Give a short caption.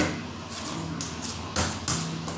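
A hand working a ball of biscuit dough in a stainless steel plate, with soft rubbing and about five light knocks and taps of fingers and dough against the metal.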